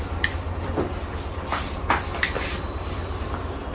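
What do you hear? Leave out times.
Handling noise of objects being moved about.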